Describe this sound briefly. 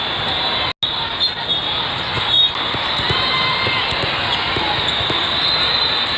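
Echoing hall din of many people talking around volleyball courts, with scattered knocks of a ball bouncing on the court floor.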